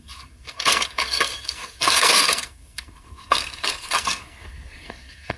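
Metal sluice legs and brackets knocking and clattering as they are handled and fitted into their mounts: a few separate knocks, the loudest a short rattling clatter about one and a half seconds in.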